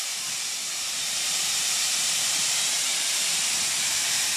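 Great Western steam tank locomotive venting steam low at its front end: a steady, loud hiss, swelling a little about a second in.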